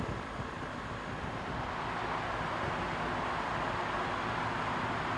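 BMW R 1200 GS motorcycle at motorway cruising speed: a steady boxer-twin engine hum under wind and road noise, with no change in pace, as the bike rides into a road tunnel.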